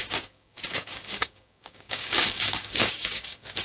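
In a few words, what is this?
rustling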